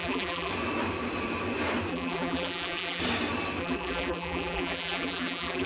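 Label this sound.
plastic bag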